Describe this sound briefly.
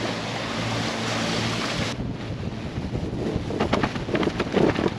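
Wind and sea rushing past a sailing catamaran under way, a steady hiss of water and air.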